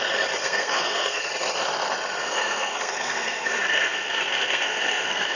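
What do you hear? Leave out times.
Single-phase electric motor of a wheeled furrow cutter running steadily under load, its blade digging a furrow in the soil. It gives a steady whine made of several high tones over a noisy rush, with no change in speed.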